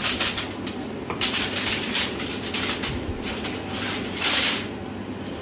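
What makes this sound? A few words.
aluminium foil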